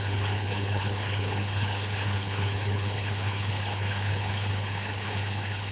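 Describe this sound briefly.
Electric burr coffee grinder running steadily, grinding coffee beans at a fine setting for espresso.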